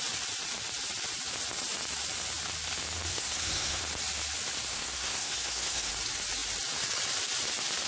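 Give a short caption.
Slices of red meat frying in hot oil in a pan, a steady loud sizzle as more pieces are laid in.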